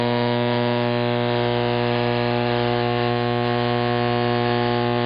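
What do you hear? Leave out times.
Steady faint electrical hum with a layer of hiss, unchanging throughout: the background noise of a radio scanner's audio feed with no transmission on the channel.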